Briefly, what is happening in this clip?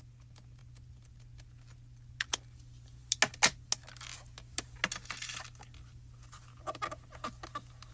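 Small plastic ink pads being handled: cases clicking and knocking.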